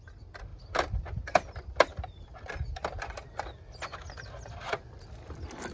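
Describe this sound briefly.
Hard plastic clicks and knocks from a toy side-loader garbage truck being worked by hand: its lifting arm and the small plastic bins tapping and rattling in irregular single clicks.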